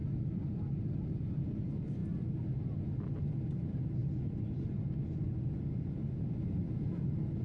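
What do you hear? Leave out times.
Jet airliner cabin noise at a window seat beside the wing engine in flight: the steady, loud low rumble of the turbofan and rushing air, unchanging throughout.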